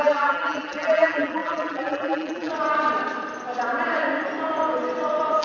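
Speech only: a woman talking steadily into a lectern microphone.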